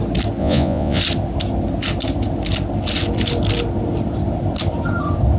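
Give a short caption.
Scattered light plastic clicks and taps from handling a LEGO Technic model.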